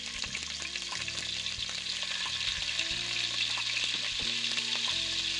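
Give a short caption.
Rice stirred and scraped with a metal spatula in a frying pan, with a light sizzle.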